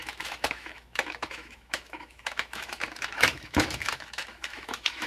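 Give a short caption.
Crinkling and crackling of an Oreo cookie package's plastic wrapper and tray as a hand rummages inside it to pull out a cookie.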